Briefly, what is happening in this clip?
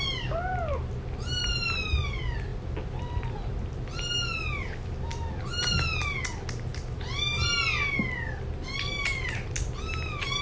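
Kitten mewing over and over.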